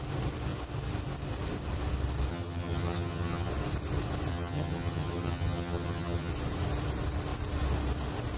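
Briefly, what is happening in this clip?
Marinated pork shoulder sizzling steadily in melted butter in a stone-coated frying pan on an induction cooktop, with a faint steady hum underneath.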